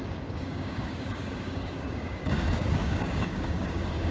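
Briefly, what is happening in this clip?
Double-stack container freight train passing close by: steady rumble and clatter of steel wheels on the rails, with a thin high wheel squeal.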